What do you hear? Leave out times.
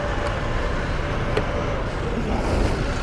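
Street traffic noise: vehicles running with a steady rumble.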